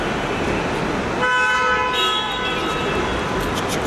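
A car horn honks once, a single steady honk of about a second and a half starting about one and a half seconds in, over steady road-traffic noise.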